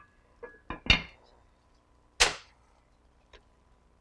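A handful of short, sharp knocks and clicks of glass bowls and utensils being handled on a kitchen counter, the loudest about a second in and another halfway through, with fainter ticks near the end.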